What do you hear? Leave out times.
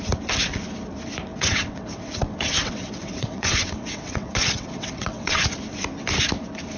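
A deck of tarot cards being shuffled by hand: cards slapping and sliding against each other in quick, irregular clicks, with short pauses.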